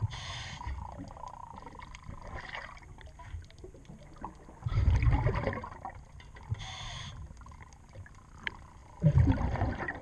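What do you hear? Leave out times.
Scuba diver breathing through a regulator underwater.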